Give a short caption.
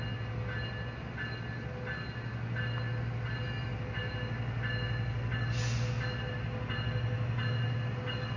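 Metrolink Tier 4 F125 diesel-electric passenger locomotive approaching, its low engine drone growing steadily louder.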